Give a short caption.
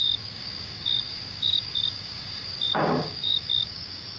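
Crickets chirping.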